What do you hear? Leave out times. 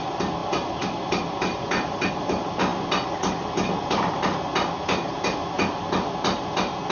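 Hand hammering and knocking on plywood: irregular sharp taps, at times in quick runs of several strikes, over a steady hum.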